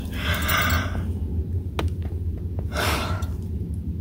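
A woman breathing out heavily twice, once in the first second and again about three seconds in, over the steady low rumble of a car cabin.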